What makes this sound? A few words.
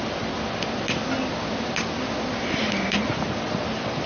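flashlight switch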